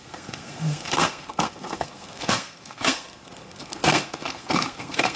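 Handling noise close to the microphone: about seven sharp clicks and knocks, irregularly spaced, as things are picked up and moved.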